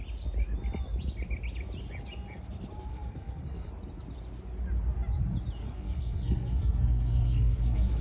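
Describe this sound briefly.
Small birds chirping and singing.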